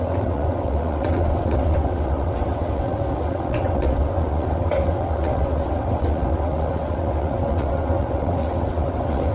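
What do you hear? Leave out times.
A steady low rumble with a faint hum, over which a few light knocks and clicks sound as metal-framed stools and their seats are handled and scrubbed in a shower stall.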